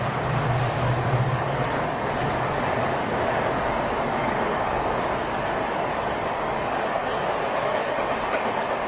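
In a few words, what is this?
train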